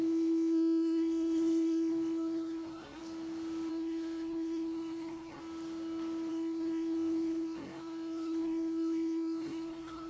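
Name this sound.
hum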